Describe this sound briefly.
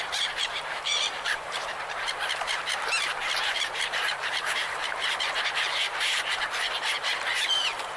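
A flock of seagulls calling, many overlapping squawks and cries in a dense chorus.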